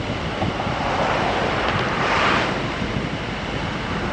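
Wind buffeting an open-air microphone on a moving vehicle, over a steady rumble of road and engine noise, with a gust swelling about two and a half seconds in.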